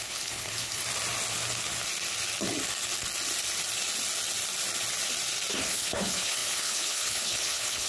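Sliced onions and freshly added chopped tomatoes sizzling in hot oil in a pan, stirred with a slotted spatula, with a few soft knocks of the spatula against the pan.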